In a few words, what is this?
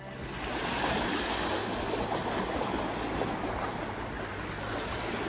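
sea waves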